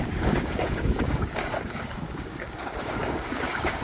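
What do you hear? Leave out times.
Dogs splashing as they run and paddle through shallow lake water, a continuous irregular sloshing and splashing.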